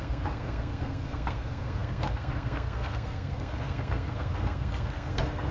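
Steady low rumble from the stovetop, where a large pot of penne is at a rolling boil. A few light knocks sound as a wooden spoon stirs the pasta against the pot.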